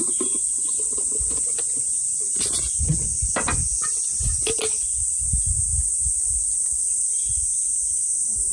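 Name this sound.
insects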